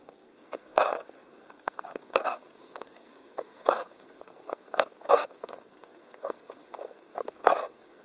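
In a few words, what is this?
embroidery needle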